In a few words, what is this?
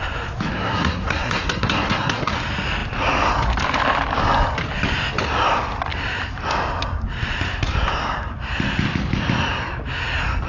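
breathing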